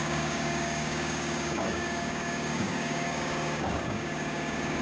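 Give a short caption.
Schwing WP 1000 trailer concrete pump running on a pressure test, pushing water through its material cylinders.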